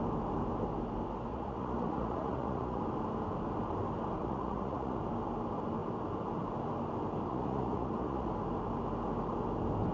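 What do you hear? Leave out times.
Steady road and engine noise inside a car cruising at about 42 mph, picked up by the Mio MiVue C570 dash camera's built-in microphone.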